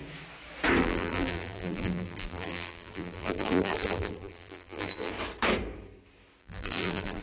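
Doors of an old IFMA traction elevator being worked by hand: a series of bangs and metallic latch clicks as the wooden swing landing door is pulled shut and the car door closes, ending in a heavy thud about six and a half seconds in. A low steady hum follows.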